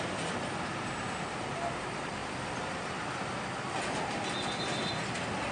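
Hino three-axle cargo truck passing slowly at close range: steady diesel engine and tyre noise.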